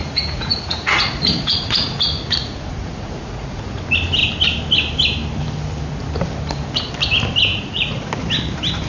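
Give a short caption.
Ducklings peeping.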